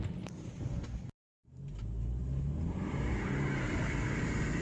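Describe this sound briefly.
Jeep Liberty 2.8 CRD's four-cylinder turbodiesel engine pulling hard under full acceleration, heard from inside the cab. Its pitch climbs in repeated pulls through the gears.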